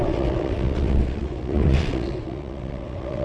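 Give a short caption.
Interior running noise of an Alstom Movia R151 metro car: steady rolling noise with the traction motors' whine.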